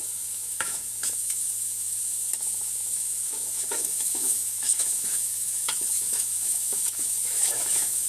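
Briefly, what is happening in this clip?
Onions and tomato paste sizzling in hot oil in a nonstick pot, with the scrape and tap of a wooden spatula stirring the pan.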